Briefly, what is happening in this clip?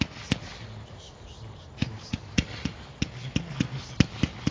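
Xplode XP4650 'Big Desaster' F3 compound firework cake firing its tubes one after another.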